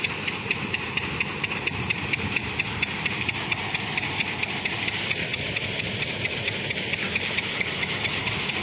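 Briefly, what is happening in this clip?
Groundnut thresher running steadily under load, a loud continuous machine din with a fast, even clatter as the threshed peanut vines pass through it.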